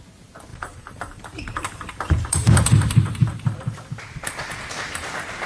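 Table tennis rally: the celluloid-type ball clicks sharply off the bats and the table at an irregular pace. About halfway through comes a short burst of louder, quick knocks as the point ends, followed by a soft, even hall murmur.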